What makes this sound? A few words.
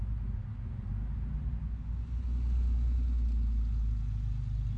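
car engine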